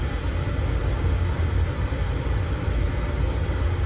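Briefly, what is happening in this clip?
Air compressor running: a steady low rumble with an even hiss above it.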